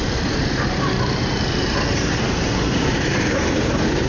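Kawasaki Fury 125 motorcycle engine running steadily while riding, with road and wind noise picked up by a phone microphone.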